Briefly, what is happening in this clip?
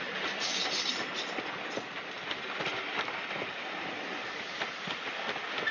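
Passenger coaches of a steam train rumbling and clattering past close by. After a brief gap, a steam tank locomotive approaches working hard, its exhaust beating in a rapid, regular rhythm.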